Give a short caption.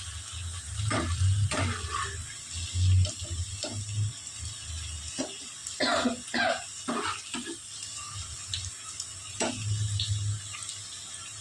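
Scattered clicks and knocks of kitchen utensils, a dozen or more spread irregularly, over a steady faint hiss.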